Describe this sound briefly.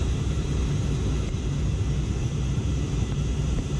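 Cabin noise of an MD-88 taxiing: a steady low rumble from its tail-mounted Pratt & Whitney JT8D turbofans and the airframe rolling over the pavement, heard from a seat over the wing.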